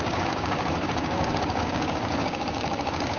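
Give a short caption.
Boat engine idling with an even, rapid beat.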